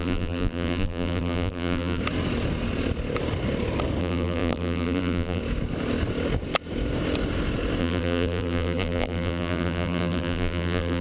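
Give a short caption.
Dirt bike engine running under way on a rough track, its pitch rising and falling with the throttle over a constant rushing noise.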